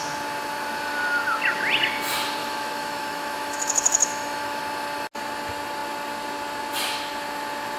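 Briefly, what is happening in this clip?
Grey wagtail singing.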